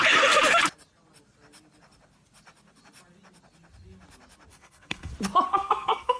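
A woman shrieks for about the first second, then near silence. About five seconds in comes a rapid run of short, high cries mixed with sharp knocks.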